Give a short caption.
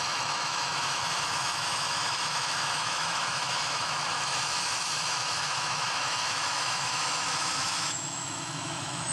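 Airbus AS332 Super Puma helicopter's twin turboshaft engines running on the ground with the rotors turning: a steady turbine whine over a rushing rotor noise.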